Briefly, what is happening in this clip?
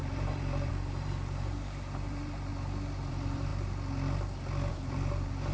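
JCB 3DX Eco backhoe loader's diesel engine running steadily while the backhoe digs, its level rising and dipping a little as the hydraulics take load.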